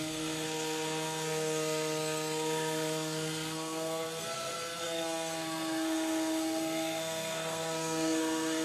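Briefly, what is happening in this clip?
The cutting tool of a CNC flatbed cutting plotter running steadily as it cuts graphite gasket sheet, a buzzing hum.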